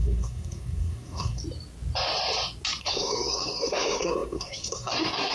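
Close-up chewing and wet mouth clicks of a person eating a chicken sandwich on thick bread, with several louder stretches of chewing in the second half, over a faint low hum.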